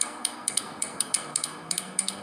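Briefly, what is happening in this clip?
New MAP/BARO switch solenoid from a 1999 Nissan Maxima clicking as power is tapped on and off with a power probe.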